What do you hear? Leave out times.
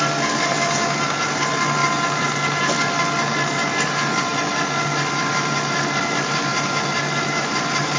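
A motor running steadily: a low hum with a thin, unchanging whine over it.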